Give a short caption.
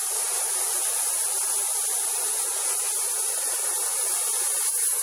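A gas torch's flame hissing steadily, a high-pitched, even rush.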